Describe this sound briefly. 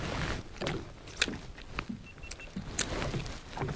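Scattered clicks, knocks and rustles of gear and the landing net being handled in a plastic fishing kayak.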